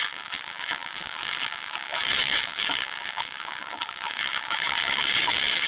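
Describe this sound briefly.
Sea water rushing and splashing along a sea kayak's hull and deck in a choppy sea, a loud continuous wash that swells and eases with the waves.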